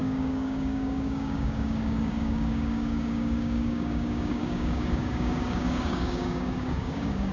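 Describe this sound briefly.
A 2000 Acura Integra GS-R's 1.8-litre DOHC VTEC four-cylinder, heard from inside the cabin, pulls under full throttle with its pitch climbing steadily.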